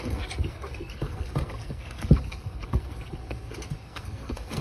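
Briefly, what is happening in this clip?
Young puppies' paws and claws pattering and scrabbling irregularly on wooden deck boards as they play with toys, with scattered small knocks.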